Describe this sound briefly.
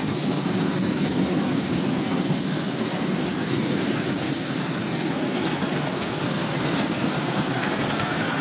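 Steady rushing noise of a miniature steam train ride, heard from the passenger cars behind a Mikado-type steam locomotive: the wheels running on the rails and the locomotive's steam.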